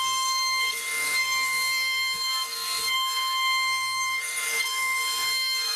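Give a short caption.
CNC milling machine spindle spinning up with a rising whine.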